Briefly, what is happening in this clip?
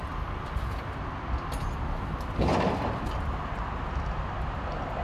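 Steady rumble of vehicles running at a crash scene.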